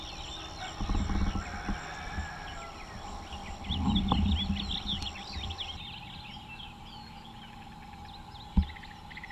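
Birds calling in a dense run of short chirps over a steady insect drone, with low thumps of footsteps on wooden steps a little over half a second in and again around three and a half to four and a half seconds in, and a single sharp knock near the end.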